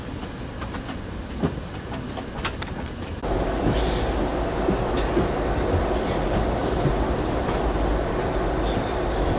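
Amtrak Coast Starlight passenger car heard from inside while under way: a steady rumble of the wheels on the rails with a few sharp clicks over the rail joints. About three and a half seconds in, the rumble suddenly gets louder and heavier.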